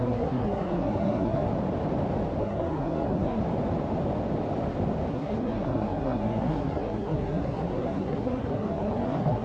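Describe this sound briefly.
Steady wind rush over the microphone of a camera on a moving road vehicle, mixed with the vehicle's running and tyre noise.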